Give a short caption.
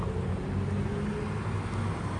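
Street ambience: a steady low rumble of traffic.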